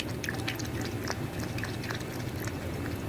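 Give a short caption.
Tabby cat lapping water from a plastic bowl.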